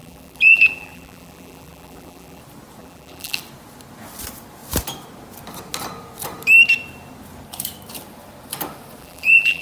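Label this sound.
canary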